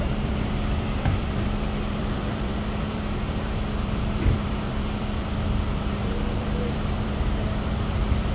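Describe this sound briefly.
Vehicle engine idling with a steady low hum.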